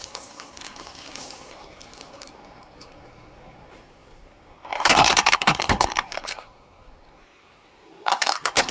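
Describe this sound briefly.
A car tyre rolling onto and crushing one object after another, heard as about eight separate bouts of cracking and crunching with short pauses between them. The last bout is plastic toy trucks snapping under the wheel.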